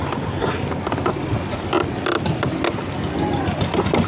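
Sharp knocks and creaks from a small wooden canoe being handled, a cluster of them about two seconds in and more near the end, over a steady background hiss.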